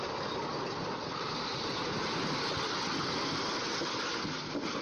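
Concrete mixer truck toppling off the edge of an embankment and crashing down with the collapsing earth: a loud, continuous noise with no distinct single impact, easing off near the end.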